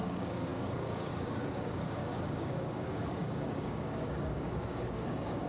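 Busy city street ambience: steady traffic noise from cars, buses and trucks, with a low steady hum that fades away about a second in.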